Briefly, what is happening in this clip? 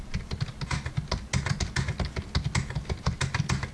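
Typing on a computer keyboard.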